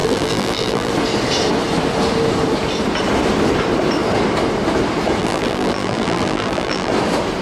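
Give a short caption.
Hankyu 1300-series electric train pulling out along the platform.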